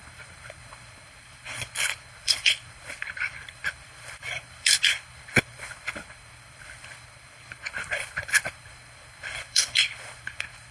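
A dog-training clicker clicked three times, each a sharp double click-clack, marking the puppy's correct paw lift in clicker training. Faint rustling between the clicks.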